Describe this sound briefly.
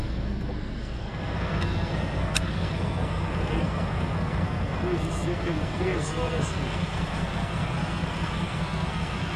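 Coach bus engine idling steadily close by, a constant low hum.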